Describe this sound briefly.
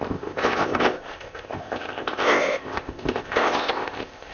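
Cardboard box flaps and packing paper being handled: irregular rustling, crinkling and scraping with scattered clicks.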